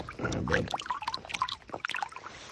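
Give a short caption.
Lake water splashing and sloshing against the side of a kayak as a smallmouth bass is let go by hand.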